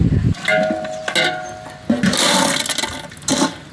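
Water splashing and rushing, loudest in a short rush about two seconds in, with a few knocks.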